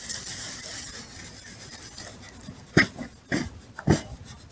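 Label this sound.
brush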